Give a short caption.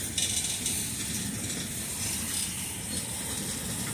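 A CSX freight train's cars rolling past on the track: a steady rumble of steel wheels on rail, with no breaks or changes in level.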